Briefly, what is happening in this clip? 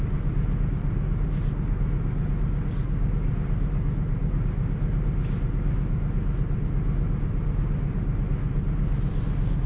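A steady low hum runs throughout, with faint scratching of a ballpoint pen on cereal-box cardboard.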